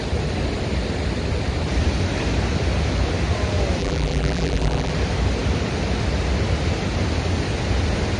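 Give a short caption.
Steady rushing of nearby river rapids, an even noise without breaks.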